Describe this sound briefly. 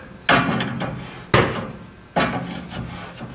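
Hammer striking steel at the threaded bushing of a 1948 Chevrolet's upper control arm, which has likely been seized since the factory. About twenty sharp metallic blows with a short ring, uneven in spacing and force.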